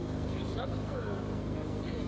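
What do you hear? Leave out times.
Speedboat engine running steadily at speed, with the rush of water and wind.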